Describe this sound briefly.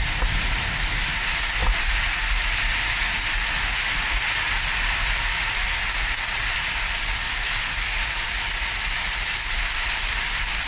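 Heavy rain pouring down steadily.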